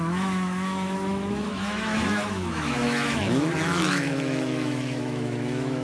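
Off-road 4x4's engine running hard at high revs through mud. The pitch dips and climbs again about two seconds in and once more a second later.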